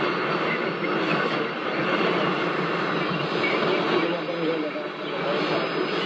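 Shortwave AM broadcast of Rádio Nacional da Amazônia on 6180 kHz coming from a Toshiba RP-2000F receiver's loudspeaker: a faint voice half buried in heavy static hiss, the audio thin and cut off at the top like narrow AM reception.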